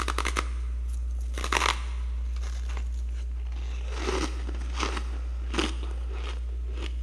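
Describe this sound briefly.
Chunks of freezer frost being bitten and chewed: repeated crunching.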